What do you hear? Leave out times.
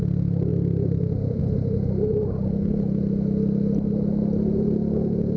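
Yamaha Factor 150's single-cylinder engine running steadily under way, with wind and road noise.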